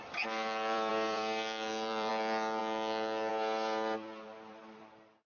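Boat horn sounding one long, steady, low-pitched blast of about four seconds, cutting in sharply and then fading away over about a second.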